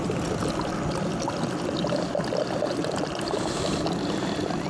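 Water being poured into a Jetboil stove's cooking cup: a steady trickle with small gurgles.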